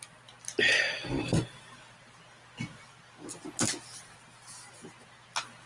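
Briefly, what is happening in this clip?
Makeup palettes and tools being handled on a vanity: scattered sharp clicks and knocks as cases are opened, closed and set down.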